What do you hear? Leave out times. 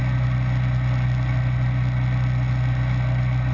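Kawasaki Vulcan 900's V-twin engine running at a steady pitch, with no change in revs.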